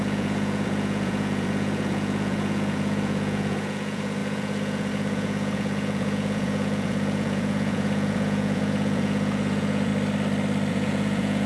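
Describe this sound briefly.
Kubota TG1860 lawn tractor's 18-horsepower three-cylinder diesel engine running.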